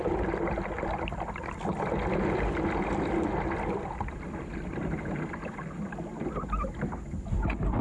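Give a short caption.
Steady rushing noise of a kayak moving on a river, water noise mixed with wind on the microphone.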